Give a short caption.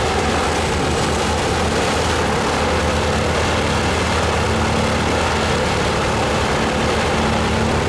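The Junkers Ju 52/3m's three Pratt & Whitney Wasp nine-cylinder radial engines idling steadily, with a deep, even rumble.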